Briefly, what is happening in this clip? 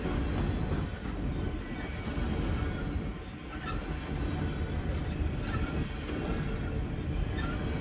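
Empty coal cars of a Union Pacific train rolling past: a steady rumble of steel wheels on the rails, with a stream of clicking wheel beats.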